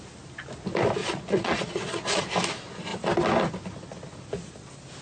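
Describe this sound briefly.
Washi tape rolls being handled, picked up and set down: a series of irregular knocks and handling noises.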